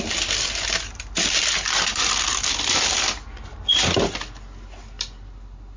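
Close handling noise from a pair of leather sneakers being turned over and shown: rustling and rubbing for about three seconds, then a single knock about four seconds in.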